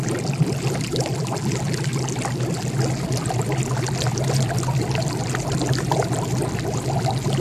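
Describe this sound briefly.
Liquid bubbling steadily in a large glass jar heated over a charcoal fire, a continuous watery rush over a low, even hum.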